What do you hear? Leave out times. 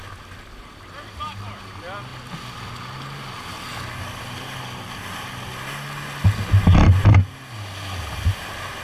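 Jet ski engine running.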